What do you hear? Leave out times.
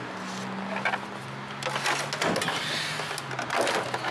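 Screwdriver prying and scraping at the plastic case of a computer battery-backup (UPS) unit, with irregular clicks, knocks and rattles as the case is forced and the unit is handled.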